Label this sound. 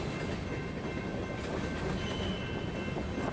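freight train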